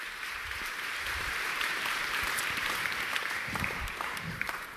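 Audience applauding: a crowd's clapping that builds up over the first second, holds steady, and dies away near the end.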